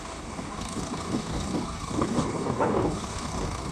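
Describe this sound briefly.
Swaraj 855 FE tractor's three-cylinder diesel engine running under load as it pulls a trolley heaped with soil, the engine note rising and easing a few times.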